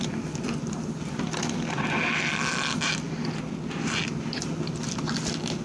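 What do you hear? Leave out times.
Packed cornstarch chunks being bitten and chewed: a run of soft, squeaky crunches and crackles.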